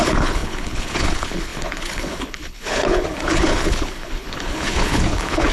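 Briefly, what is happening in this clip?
Mountain bike moving over rough, wet forest ground: irregular crunches, knocks and rattles.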